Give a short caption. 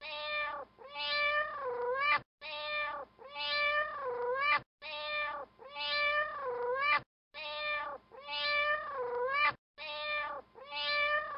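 A short clip of high, pitched calls that waver and dip in pitch, looped over and over.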